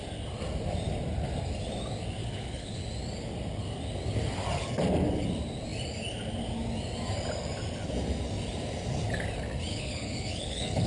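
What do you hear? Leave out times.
Electric 1/10 RC cars running on an indoor carpet track, their motors whining in faint rising and falling glides as they speed up and slow down, over the hall's background noise.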